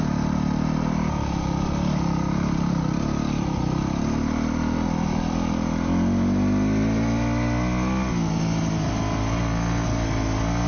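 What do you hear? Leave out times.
Dirt bike engine running under way.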